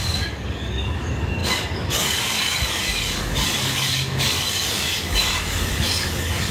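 Passenger train running over a wooden trestle viaduct, heard from a carriage window: a steady wheel-and-rail rumble with a high wheel squeal over it. It gets louder about one and a half seconds in.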